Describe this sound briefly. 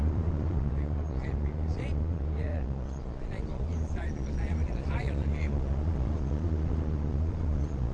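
Wind rushing over an action camera's microphone in flight under a tandem paraglider: a loud, steady low rumble, with indistinct voices now and then.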